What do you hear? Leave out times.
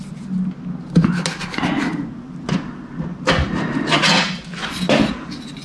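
Thin 6061 aluminum sheet panel being shifted and rubbed into place against the frame, with several sharp clicks and knocks as clecos are set in its holes.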